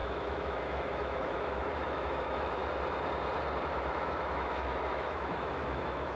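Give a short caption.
A train running on the rails.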